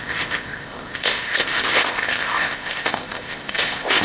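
Twigs and branches snapping and rustling as a person climbs and pulls on a thin tree, with irregular cracks and a sharp snap about a second in and another near the end.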